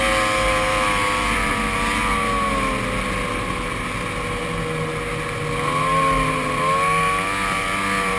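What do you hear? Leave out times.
Arctic Cat ZRT 600 snowmobile's three-cylinder two-stroke engine running under way.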